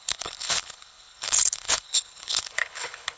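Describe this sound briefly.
Irregular light taps and knocks on a cast-iron milling vise as it is nudged square on the mill table, with short bursts of metal scraping and rattling.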